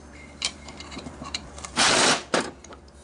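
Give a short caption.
Metal clinks and knocks as a two-jaw gear puller holding a freshly pulled transmission kicker gear is handled on a steel workbench.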